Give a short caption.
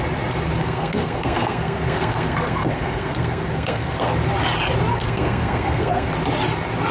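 A metal ladle stirring a thick dal gosht stew in a metal cooking pot, with irregular scraping and clinks against the pot's sides and bottom and the wet churning of lentils and meat, over a steady low hum.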